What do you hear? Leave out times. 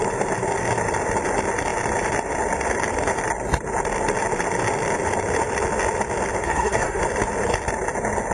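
A 16mm-scale model train running along garden-railway track, a steady, unbroken rumble of wheels on rails and drive gear picked up close by a camera riding on the train.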